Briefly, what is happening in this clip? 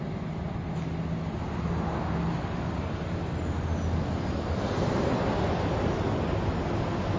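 Large Betts vertical turret lathe with a 108-inch table running, its table turning with a steady mechanical hum.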